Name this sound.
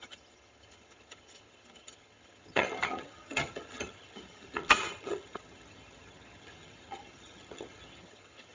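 hand tools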